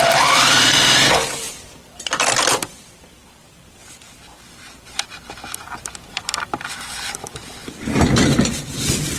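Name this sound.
sewing machine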